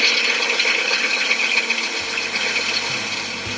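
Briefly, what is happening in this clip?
A few soft clicks.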